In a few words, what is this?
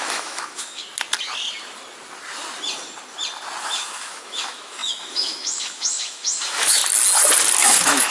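fish splashing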